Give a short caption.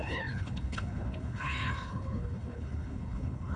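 Cats meowing.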